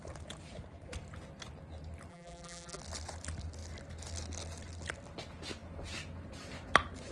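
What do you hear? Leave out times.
Close-up chewing of a mouthful of pickle and corn starch: soft wet clicks, crackles and squishes.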